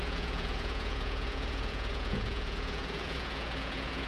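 A steady low mechanical hum with an even rushing noise, with a short downward-sliding sound about two and a half seconds in.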